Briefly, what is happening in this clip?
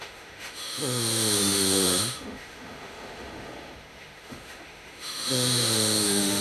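A man snoring loudly in his sleep.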